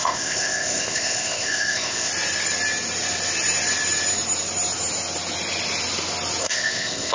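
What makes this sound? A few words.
tapping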